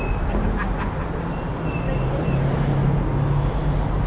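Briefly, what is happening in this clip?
Car driving in traffic: a steady rumble of engine and road noise.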